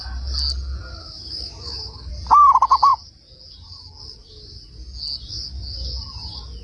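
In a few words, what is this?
zebra dove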